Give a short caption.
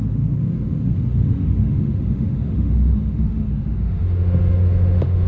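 Full-bolt-on Nissan Skyline R33's engine and exhaust running, its pitch and loudness rising and falling several times.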